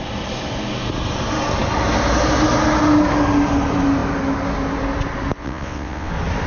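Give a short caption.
Lotus Esprit Turbo's turbocharged four-cylinder engine running with a steady low rumble, its pitch rising and falling several times.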